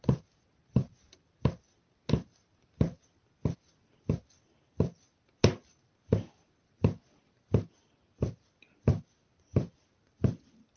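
Punch needle pushed through taut stretched fabric over and over, each stroke a short, dull tap, about one and a half a second, steady throughout: some seventeen strokes.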